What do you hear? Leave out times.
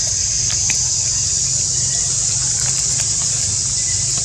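A steady, high-pitched drone of insects, with a low steady hum underneath and a few sharp clicks scattered through.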